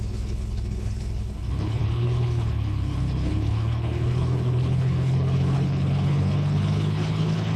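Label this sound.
car engine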